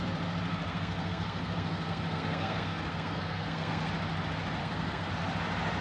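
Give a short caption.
Diesel engine of a semi-truck tractor unit hitched to a fairground ride trailer, running with a steady low drone.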